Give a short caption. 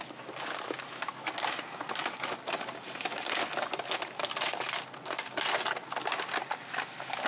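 Paper crinkling with many quick, irregular clicks and crackles as pieces of thin, scored chocolate-covered cereal bark are pried up off a paper-lined tray with a metal spatula.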